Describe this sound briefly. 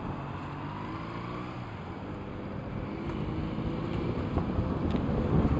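Road traffic heard from a moving car.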